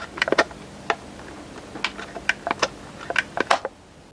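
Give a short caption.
Bosch PSR Select cordless screwdriver run in a quick string of short bursts.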